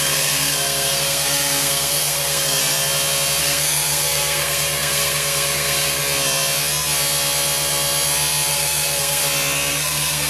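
Bench grinder motor running steadily with its wire wheel brushing against a screwdriver's steel shaft, a constant hum under a fine scratching rasp as the shaft is cleaned. The scratching drops out for a moment near the end as the shaft is repositioned on the wheel.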